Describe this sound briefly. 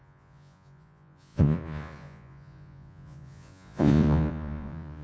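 A 185 lb atlas stone being loaded to a 50-inch height.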